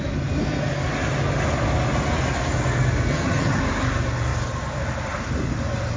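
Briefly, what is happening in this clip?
Intermodal freight train cars rolling past, a steady rumble of steel wheels on the rails.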